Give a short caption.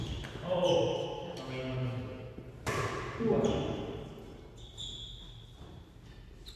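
Doubles badminton rallies in a large sports hall: rackets striking the shuttlecock in sharp, echoing cracks, with shoes squeaking and stepping on the wooden floor. The hits come in irregular runs.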